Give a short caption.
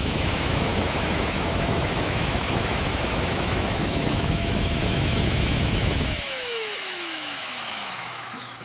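Bosch GWS 7-100 angle grinder running free on test after its armature and carbon brushes were serviced, its power restored.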